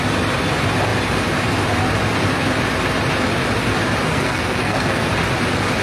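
Fire truck engine running steadily with a constant low hum, under an even wash of noise.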